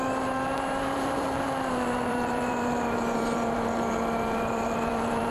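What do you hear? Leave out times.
Quadcopter's brushless motors spinning 8x6 propellers, heard from the onboard camera.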